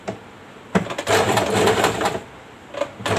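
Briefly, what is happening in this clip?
Electric domestic sewing machine stitching an edge seam, running in several short runs that start and stop with brief pauses.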